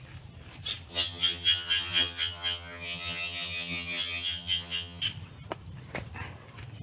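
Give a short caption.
Countryside chorus of insects and birds: a steady high-pitched insect whine.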